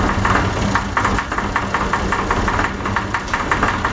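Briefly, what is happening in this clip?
A few clicks and knocks.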